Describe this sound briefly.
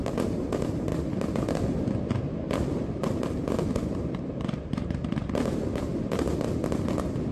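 Aerial fireworks display.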